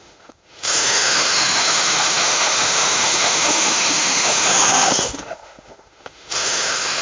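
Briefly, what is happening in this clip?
DeWalt cordless drill spinning a KDrill 8-inch ice auger through 8 inches of ice, three holes in a row.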